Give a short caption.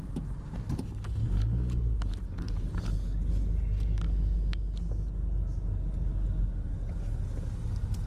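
Car interior noise from a moving car.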